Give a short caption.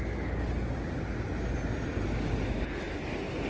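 A Sri Lankan Railways diesel power set (multiple unit) approaching and passing, its engine running and its wheels clattering over the rail joints.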